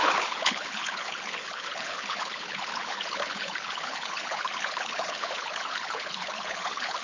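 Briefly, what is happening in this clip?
Small rocky creek running over stones and through shallow riffles: a steady babble of water.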